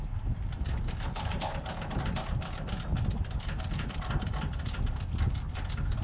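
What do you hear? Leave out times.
A hand ratchet clicking in quick runs of strokes, in several bursts, over a steady low rumble.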